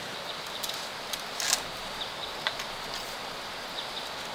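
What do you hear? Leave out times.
Bamboo strips clicking and knocking a few times as a long bamboo slat is handled and fitted between bamboo posts, over a steady background hiss.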